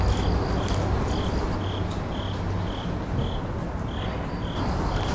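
Crickets chirping in a steady rhythm, about two chirps a second, with a short pause a little past the middle, over a faint low hum.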